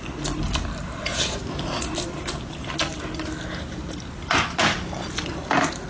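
A fork scraping and clinking against a ceramic plate of noodles, with three sharp clinks near the end.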